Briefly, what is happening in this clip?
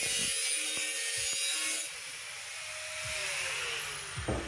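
Angle grinder with a cut-off wheel cutting through a steel exhaust pipe bend, a loud hissing screech.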